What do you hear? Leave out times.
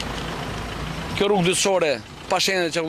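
A car engine running close by at low speed, a steady low hum.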